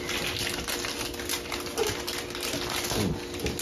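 Scattered light clicks and crinkles of small cardboard snack boxes being opened by hand and handled on a table, over a faint steady hum.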